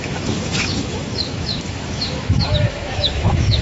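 A small bird repeating a short, high, falling chirp about three times a second, starting about a second in, with a faint low rumble underneath in the second half.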